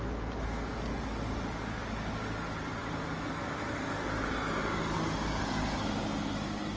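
A car driving past close by, its low engine hum and tyre noise swelling to loudest about five seconds in, then easing off.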